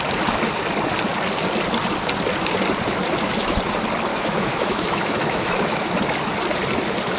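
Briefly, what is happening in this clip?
Small rocky mountain creek flowing over stones in shallow riffles: a steady sound of running water.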